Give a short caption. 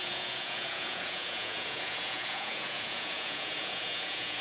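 Vitek electric hand mixer running steadily, its beaters whisking eggs and sugar in a bowl.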